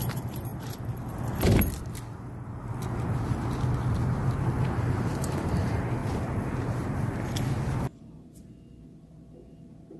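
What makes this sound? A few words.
car door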